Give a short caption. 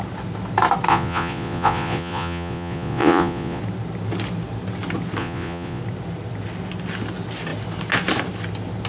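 Scissors cutting through thick, firm cardboard: scattered snips and clicks.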